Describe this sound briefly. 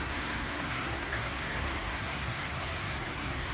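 Water pouring steadily from the open mouth of a grotesque face fountain sculpture, a continuous splashing rush.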